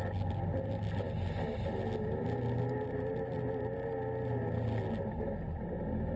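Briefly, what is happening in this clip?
Can-Am ATV engine running while the quad is ridden, its revs rising and falling several times, with scattered short clicks and knocks over it.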